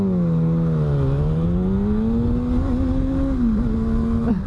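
Motorcycle engines accelerating as a Kawasaki ZX-6R and a Yamaha dirt bike pull away together. The main engine note dips about a second in, climbs steadily for a couple of seconds, then drops near the end.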